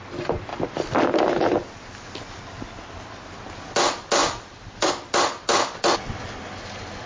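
A heavy timber beam knocks and thuds as it is turned over, then a hammer strikes a punch on a steel angle six times in quick groups, each a sharp metal tap with a short ring, marking where holes will be drilled.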